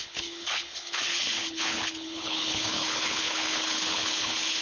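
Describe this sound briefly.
Vacuum cleaner running while its hose nozzle is worked over a laminate countertop. A steady motor hum shifts slightly in pitch a few times under a constant hiss of suction. Short clicks and scrapes come as the nozzle rubs the counter and pulls up crumbs and debris.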